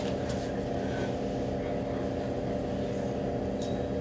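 Room tone: a steady low hum made of several constant tones, with a few faint, soft clicks.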